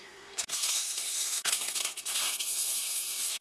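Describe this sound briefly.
Arc welding.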